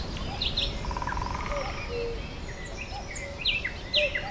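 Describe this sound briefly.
Several wild birds singing and calling.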